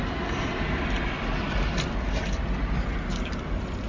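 Steady low rumble inside a parked car cabin, with a few faint clicks and crinkles from chewing and a paper food wrapper.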